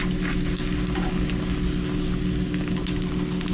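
Flour tortilla deep-frying in hot oil in a small skillet: a steady sizzle with scattered crackles and pops throughout. A faint steady low hum runs underneath.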